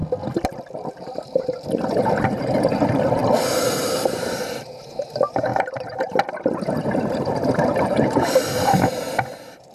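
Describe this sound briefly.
Scuba diver breathing through a regulator underwater.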